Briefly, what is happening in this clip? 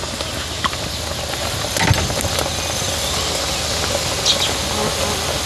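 Mushroom curry simmering in a wok over a wood fire.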